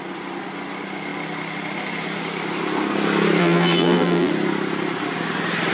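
A motor vehicle's engine running with a steady hum. It grows louder to a peak about three and a half seconds in, then fades, with a smaller rise near the end.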